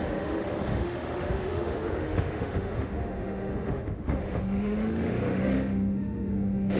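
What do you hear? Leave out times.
Dodge Charger Hemi V8 accelerating hard, heard from inside the cabin. The engine note climbs again and again and drops back through the gear changes.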